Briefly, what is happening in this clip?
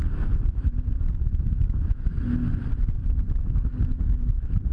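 Jet ski engine running under way, its pitch wavering up and down with the throttle over a steady low rumble.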